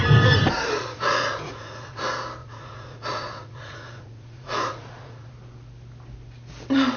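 A woman's frightened gasps and heavy breathing as she is startled awake: a sharp breath about once a second, then a quieter stretch, then two loud gasps near the end.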